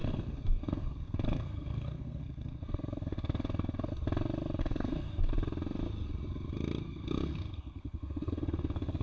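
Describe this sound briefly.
A 293 cc Honda XR Tornado single-cylinder dirt-bike engine, worked at low revs and repeatedly opened up sharply.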